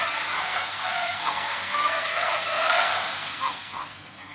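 Steady hiss of wind noise on the microphone, with a few faint short tones in the middle; it eases off near the end.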